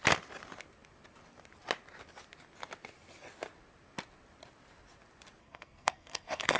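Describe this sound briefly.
Clear plastic blister cover and paper backing card being handled and worked open by hand.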